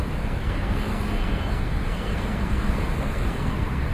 Songjiang Rd., Zhongshan Dist. - walking on the Road
Walking in the small streets, Traffic Sound, Various shops voices, Binaural recordings, Zoom H4n+ Soundman OKM II
Zhongshan District, Taipei City, Taiwan, 20 January 2014, 16:08